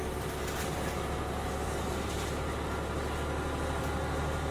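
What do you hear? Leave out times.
Cummins ISL-G natural-gas engine of an Orion VII NG CNG transit bus, heard from inside the cabin, pulling away.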